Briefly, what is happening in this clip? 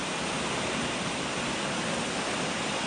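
ChS7 electric locomotive pulling a passenger train out of the station and passing close by, a loud steady rushing noise from its cooling fans and wheels.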